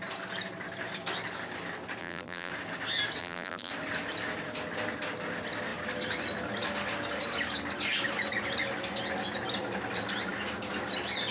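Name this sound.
siskin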